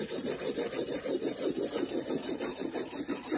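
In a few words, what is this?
marker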